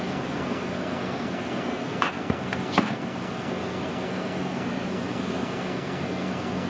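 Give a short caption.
Steady machine hum of running kitchen equipment, a low drone under an even hiss.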